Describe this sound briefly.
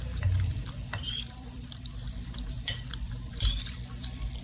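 A person chewing food close to the microphone, with a few sharp clicks of a fork against a plate.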